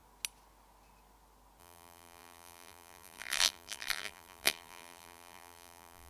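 Metallic clicks and rattles from handling an FX Dynamic Compact air rifle: one click about half a second in, a short run of clicking and rattling around three and a half seconds in, and a sharp click a second later.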